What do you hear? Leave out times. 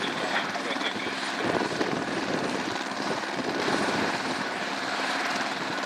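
Airbus AS350 Ecureuil single-engine helicopter running with its rotor turning: a steady turbine whine over rotor noise.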